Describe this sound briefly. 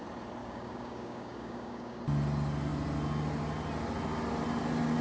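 Greater Anglia Class 170 Turbostar diesel multiple unit pulling away from a station.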